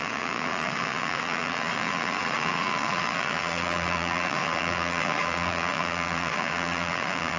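Steady hiss with a faint low hum underneath: room tone and microphone background noise.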